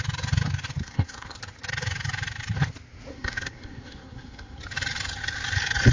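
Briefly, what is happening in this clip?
Black Centropen felt-tip marker scrubbing back and forth over paper tape and the tin pinhole plate, blacking out every light surface. Faint.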